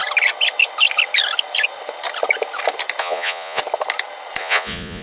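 Scissors snipping through upholstery fabric in a run of short, irregular cuts.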